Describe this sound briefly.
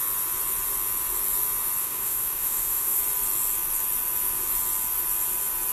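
Tabletop ultrasonic cleaner running: a steady buzzing hiss with a hum underneath.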